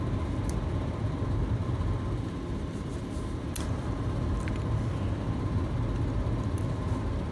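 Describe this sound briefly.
Occasional sharp small clicks and taps of metal repair tools on an iPhone X logic board as its shield is worked off, over a steady low hum and a faint high tone.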